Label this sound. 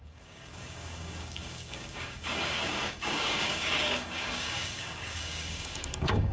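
garden hose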